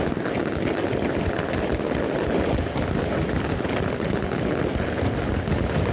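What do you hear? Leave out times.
Fireworks display: a dense, unbroken barrage of aerial shell bursts and crackling, many reports overlapping with no pauses between them.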